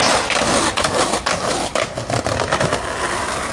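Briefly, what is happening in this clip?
Skateboard wheels rolling on pavement, with sharp clacks from tail pops and landings scattered through.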